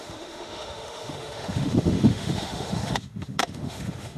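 Skateboard wheels rolling on asphalt, swelling to a louder rumble as the board comes close, then two sharp clacks about half a second apart near the end.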